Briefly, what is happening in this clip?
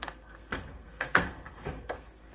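Tongs knocking and clinking against a stainless steel pot as browning chicken pieces are turned: about ten sharp, irregular knocks.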